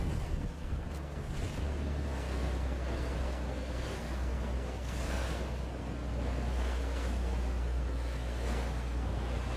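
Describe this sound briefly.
Wind buffeting the microphone and sea water rushing and splashing against the hull of a small motor boat under way in choppy water, over a steady low rumble.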